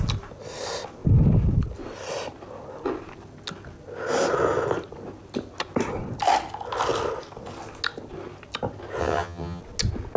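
Close-up chewing and crunching of pani puri: crisp fried puri shells cracking between the teeth, with wet mouth sounds and many sharp little clicks.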